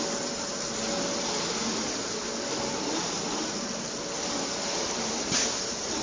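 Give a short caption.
Automatic glass surface polishing machine running.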